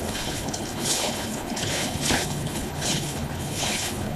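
Hand mixing small anchovies with a wet spice paste in a bowl: faint, irregular wet squishing and rubbing.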